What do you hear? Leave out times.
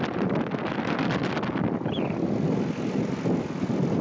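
Wind buffeting the microphone on a moving motorcycle, over the motorcycle's engine drone and street traffic.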